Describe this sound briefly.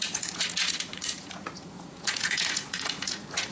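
A Doberman crunching dry kibble and nosing it out of the ridges of a plastic slow-feeder bowl: dense, irregular crunches and clicks of kibble against the plastic.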